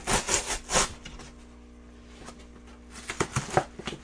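Kraft packing paper rustling and crinkling as it is pulled out of a cardboard shipping box by hand. The crinkling is densest in the first second, then a few sharper crackles come a little over three seconds in.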